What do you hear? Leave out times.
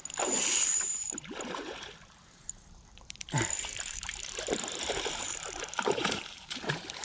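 A hooked black bass splashing and thrashing in shallow water at the bank while it is played, with the fishing reel being wound in at intervals.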